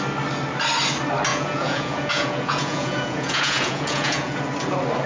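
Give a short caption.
Metal spatulas clinking and tapping on a hot teppanyaki iron griddle, with food sizzling on it. A steady low hum runs underneath.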